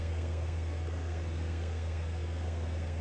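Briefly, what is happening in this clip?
Steady engine and propeller drone inside the cabin of a Robin DR500 single-engine light aircraft in flight: a constant deep hum with an even hiss above it.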